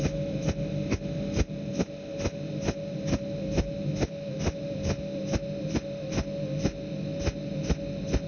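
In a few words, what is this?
welding arc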